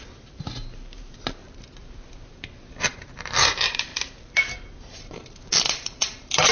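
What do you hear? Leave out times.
Metal ground-coffee tin being opened with a spoon: scattered small clicks and scrapes as the seal is pried up and lifted off.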